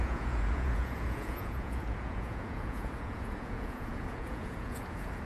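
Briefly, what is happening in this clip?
City street ambience with steady traffic noise.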